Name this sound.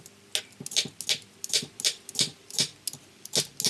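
vegetable peeler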